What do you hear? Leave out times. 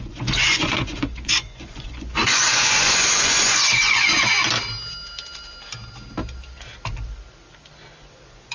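AEG sliding mitre saw making three cuts through a wooden board: each time the motor spins up, the blade goes through the wood and the motor winds down, with light knocks from handling the board between cuts.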